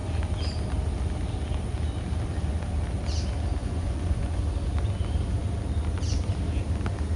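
A steady low rumble, with three faint, brief high bird chirps: about a half, three and six seconds in.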